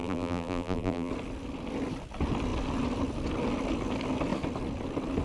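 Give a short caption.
Mountain bike ridden down a rough downhill trail: continuous tyre and trail noise with a steady low hum, and scattered knocks and rattles as the bike hits bumps.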